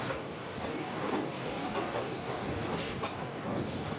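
Railway coach wheels running slowly over the rails of the steel Pamban sea bridge, with irregular metallic clanks and knocks, heard from an open coach doorway. The train is held to about 10 km/h on the bridge.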